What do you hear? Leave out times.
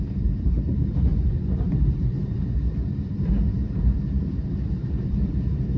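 Great Orme Tramway cable-hauled bogie tram car running on its street track: a steady low rumble of the car on the rails and the cable running in its slot, with a few faint clicks and knocks scattered through.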